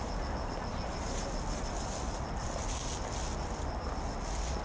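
Insects trilling in the trees: a steady, high, rapidly pulsing chirp.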